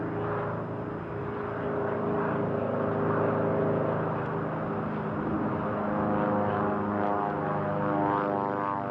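An engine running steadily, a little louder from about a second in.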